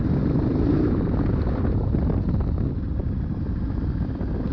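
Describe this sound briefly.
KTM 1290 Super Adventure R's V-twin engine running under way on a gravel road, with a constant rush of wind and tyre noise. The engine note swells and rises in pitch a few times as the bike accelerates.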